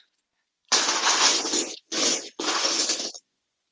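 Loose plastic LEGO bricks clattering as a hand rummages through a pile of them, in three bursts, the first the longest.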